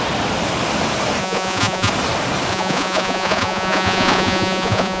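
Steady rush of surf breaking on the beach, swelling a little about three and a half seconds in.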